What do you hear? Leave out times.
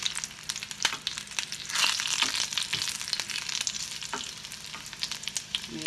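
Dried guajillo and chile de árbol pods sizzling and crackling in hot oil in a stainless steel skillet while being stirred with a wooden spoon, with sharp clicks now and then.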